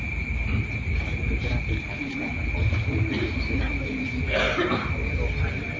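Crickets calling in one steady, high, unbroken trill, over a low rumble, with a short burst of noise about three-quarters of the way through.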